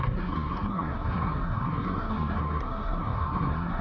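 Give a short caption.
Super Stock off-road race truck engine running hard at a steady pitch, with no big revs up or down.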